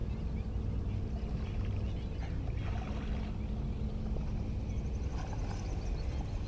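Steady low wind rumble on the microphone, with faint splashing of shallow salt-pan water.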